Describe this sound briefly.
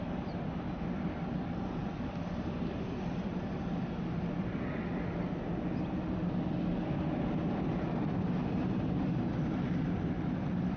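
Steady low engine drone of a ship under way, with a broad rushing noise over it.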